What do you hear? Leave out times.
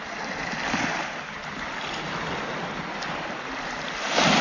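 Small waves of the Black Sea washing up onto a shingle beach.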